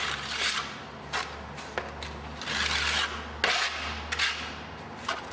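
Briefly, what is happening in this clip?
Plasterer's trowel scraping decorative concrete off a hawk board and spreading it across a block wall in repeated irregular strokes, laying on a very thin tight coat.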